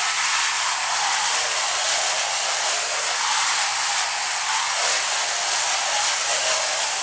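Radio-controlled AE86 drift car's electric motor and drivetrain whirring as it drives across the floorboards, the pitch rising and falling with the throttle.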